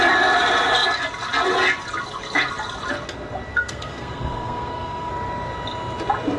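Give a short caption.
Toilet flushing.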